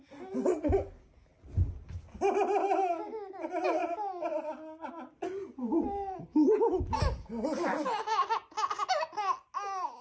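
A baby of about five months laughing, with a woman laughing along in repeated bursts, quickening into rapid pulses near the end. A few dull low thumps come in among the laughs.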